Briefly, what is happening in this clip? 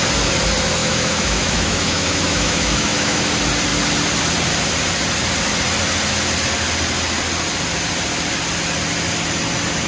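Washworld Razor touchless car wash spraying high-pressure water over a car: a steady hiss of water jets over the low, even hum of the wash's pump motors.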